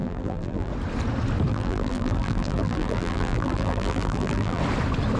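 Kayak moving across open water: a steady wash of water and wind noise, with one sharp knock about one and a half seconds in.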